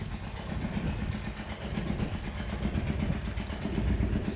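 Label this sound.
engine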